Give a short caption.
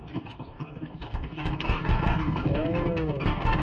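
Stationary single-cylinder "Peter" diesel engine driving a tubewell pump, hand-cranked and catching.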